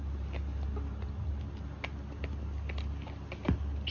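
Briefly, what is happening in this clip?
Baby monkey moving about and handling things close by: scattered small clicks and taps.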